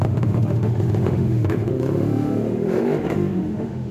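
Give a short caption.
Yamaha MT15 single-cylinder engine breathing through a loud aftermarket 3Techracing Evolution exhaust, revving up and down repeatedly as the bike is ridden.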